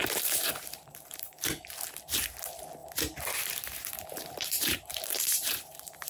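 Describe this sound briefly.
Glossy slime being pressed, stretched and squeezed by hand, giving irregular sharp crackling pops and wet squishes.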